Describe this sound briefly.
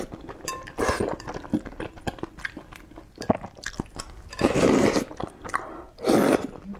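Noodles slurped loudly in about eight long sucking bursts, with wet chewing between them.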